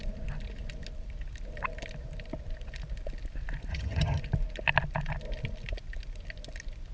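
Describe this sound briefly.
Underwater reef ambience picked up by a submerged camera: a continuous crackle of fine clicks over a low rumble.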